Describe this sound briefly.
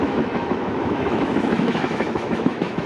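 LHB passenger coaches of an express train rolling past at speed, wheels clattering rhythmically over the rail joints.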